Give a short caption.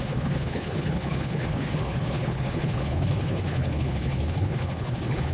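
A 1971 Chevrolet Chevelle SS's V8 idling with a steady low rumble.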